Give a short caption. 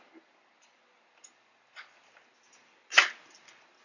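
Scattered metallic clicks and clinks of a ratchet and socket working the 10 mm bolts that hold the fuel rail.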